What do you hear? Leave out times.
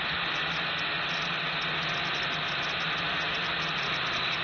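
Gptoys Aviax F2C quadcopter's electric motors and propellers running at a steady hum and buzz, heard close through the drone's own camera microphone, mixed with rushing wind noise.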